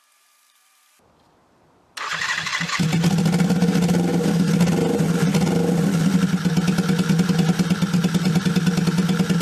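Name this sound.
motorcycle engine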